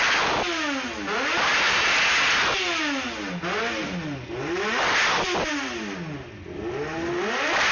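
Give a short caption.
Yamaha FZ6's 600 cc inline-four revved repeatedly while stationary, through an exhaust with its dB killer removed. Each throttle blip rises sharply in pitch and falls back.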